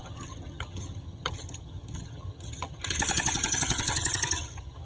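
Electric gel-ball blaster (splat gun) firing a full-auto burst: a rapid, even rattle of shots lasting about a second and a half, starting a little past halfway. A few faint knocks come before it.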